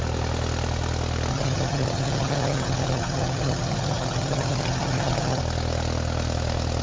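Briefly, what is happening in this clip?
Propeller-driven piston aircraft engine running steadily at constant speed, with a regular throbbing pulse.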